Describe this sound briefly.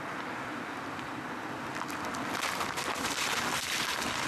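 Honda Civic sedan driving up and past, its tyres crunching and crackling on rough asphalt.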